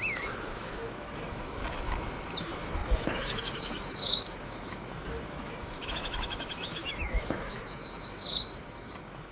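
Small songbirds singing: bouts of fast, high-pitched repeated notes that come and go about three times, with short lower trills beneath.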